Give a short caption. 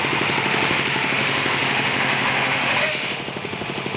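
Engine-driven circular sawmill running, its large toothed blade ripping coconut-wood timber over a steady engine drone.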